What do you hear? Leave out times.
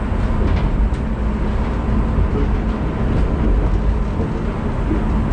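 1993 Mitsubishi 1000 series suspended monorail, a rubber-tyred car hanging from its beam, running along the track, heard from inside the cab: a steady low rumble with scattered clicks and knocks.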